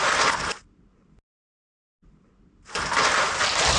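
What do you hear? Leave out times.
Lego bricks crashing down as a model is demolished.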